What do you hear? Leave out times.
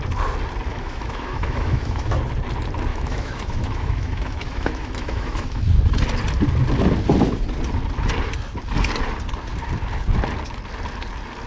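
Evil Wreckoning mountain bike running fast down a rocky trail: tyres crunching over loose stones and frequent sharp clacks and rattles as the bike hits rocks. Wind buffets the microphone under a steady low rumble.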